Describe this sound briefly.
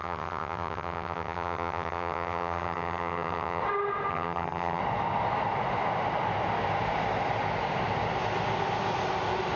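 A Sendai Subway Namboku Line train pulling into the platform: its running noise and motor whine build up, and the whine falls steadily in pitch as it brakes.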